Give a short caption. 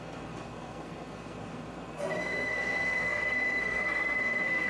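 Stepper motors of a DIY CNC router driving the carriage along the gantry axis.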